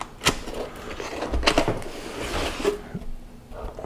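Long cardboard box being opened by hand: a few sharp knocks and clicks against it, then the lid sliding and rubbing open for about a second.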